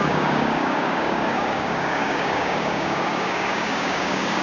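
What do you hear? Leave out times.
Road traffic running along a wide city street.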